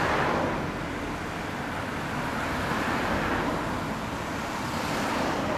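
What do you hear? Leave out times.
A Kawasaki Ninja 250R parallel twin with an r's gear Wyvern aftermarket muffler and a Honda CBR600RR inline four idle.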